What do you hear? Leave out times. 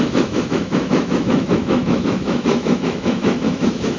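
Hunslet Austerity 0-6-0 saddle tank steam locomotive working hard up a steep gradient, its exhaust beating in a steady, even rhythm with a hiss of steam. It is heard from an open window of a carriage behind, with the carriage wheels running on the rails under it.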